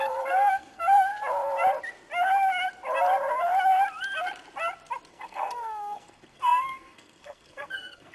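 Several bluetick hounds baying on a track, their long bawling calls overlapping. The calls thin to a few single bawls with a short lull about six and a half seconds in, then pick up again near the end.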